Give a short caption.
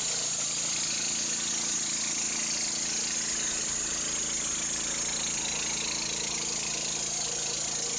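Kohler Pro-15 petrol engine running steadily as it drives a Wood-Mizer LT15 band sawmill, with a steady high whine over the engine note.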